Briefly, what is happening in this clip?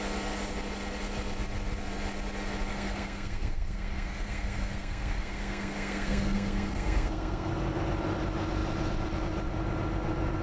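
Heavy-duty diesel truck engine running steadily with a constant low hum.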